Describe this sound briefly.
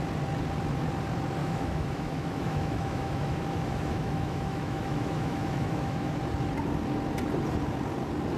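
Multi-motor glass edging machine running.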